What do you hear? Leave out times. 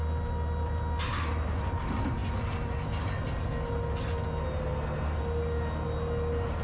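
A motor running steadily with a low hum and a steady whine.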